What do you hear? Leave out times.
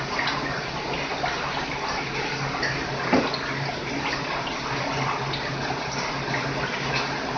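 Tap water running steadily onto a fish and a wooden cutting board.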